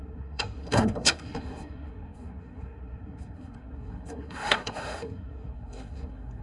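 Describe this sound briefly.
Handling noise inside a small wooden aircraft cockpit.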